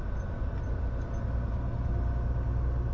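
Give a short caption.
Volvo semi-truck's diesel engine running with a steady low rumble.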